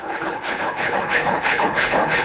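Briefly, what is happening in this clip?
Coarse rasp scraping back and forth over the horn nock at the tip of a yew bow limb in quick, light strokes, rough-shaping the horn.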